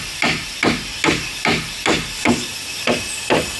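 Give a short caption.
Nails being hammered into round wooden poles.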